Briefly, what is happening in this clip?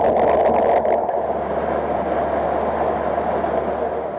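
Cessna 150's Continental O-200 engine and propeller in flight with airflow noise, a loud steady drone.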